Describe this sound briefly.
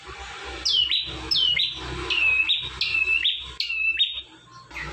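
Caged tailorbird (prenjak tamu) singing: loud, sharp, high notes repeated in quick bursts of three to five, with short pauses between bursts.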